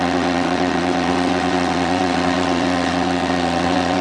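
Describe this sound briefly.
M113 armoured personnel carrier driving, heard from on board: a loud, steady engine drone holding one pitch throughout, over an even rushing noise.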